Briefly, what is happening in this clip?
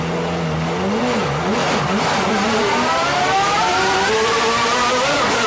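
BMW M3 GTR race car's naturally aspirated P60B40 V8, heard from the cockpit. The engine pitch wavers down and up a few times.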